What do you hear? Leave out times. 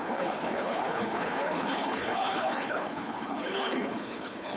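Distant voices and chatter at a sports field, with a few short calls heard over a steady background hum.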